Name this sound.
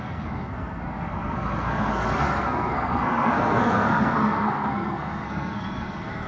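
car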